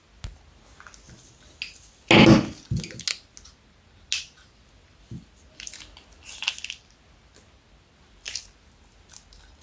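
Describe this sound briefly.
Thin plastic bags crinkling and crackling in the hand as slime is squeezed out of them, in scattered short crackles.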